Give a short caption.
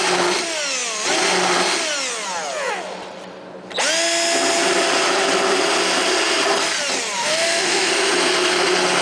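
Cordless drill spinning a bit in a hole in the plastic dash console of a zero-turn mower, enlarging the hole to fit a 12 V power socket. It runs in long stretches with its whine sagging and recovering under load.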